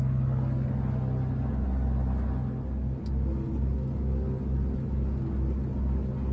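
Aerostar 601B's six-cylinder Lycoming piston engine running with its propeller turning, heard from inside the cabin. A steady low throb that, from about one and a half seconds in, starts to pulse regularly, a little faster than once a second.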